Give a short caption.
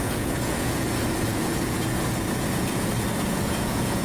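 Steady, loud machinery noise of a tanker ship's engine room, from the running diesel generator sets and the MAN B&W two-stroke main engine. A strong low hum stays unchanged throughout, with faint thin high whines above it.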